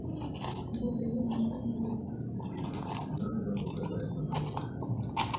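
Small kitchen knife cutting around the stem of a green capsicum to core it: scattered short crisp clicks and cuts over a faint steady background noise.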